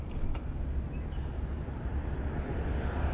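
Wind rumbling steadily on the microphone of a moving bike, with a few light knocks about half a second in and road noise swelling near the end.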